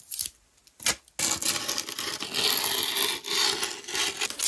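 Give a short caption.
Hands rubbing and pressing a sheet of Mob Grip griptape onto a skateboard deck.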